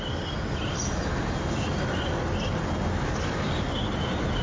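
Outdoor ambience: a steady low rumble like wind or distant traffic, with short high chirps repeating irregularly several times a second.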